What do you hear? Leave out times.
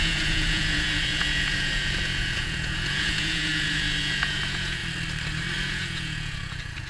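Orcal Astor 125 motorcycle's 125 cc engine on the move.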